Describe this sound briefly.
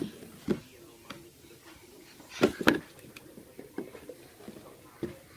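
Toy stacking boxes knocking and tapping against each other and the floor as a toddler handles them.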